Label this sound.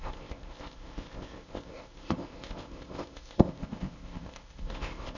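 oil pastel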